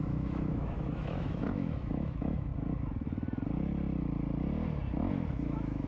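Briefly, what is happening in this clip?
Dirt bike engine running steadily at low revs, loud and close.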